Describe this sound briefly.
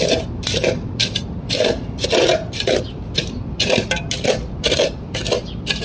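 Flat-bladed shovel chopping and scraping into loose, freshly tilled garden soil.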